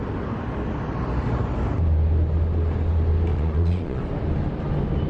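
City traffic and a city bus running: steady road and engine noise, with a low engine drone that is strongest in the middle.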